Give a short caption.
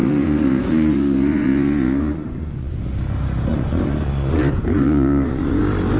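Motocross dirt bike engines at a race start.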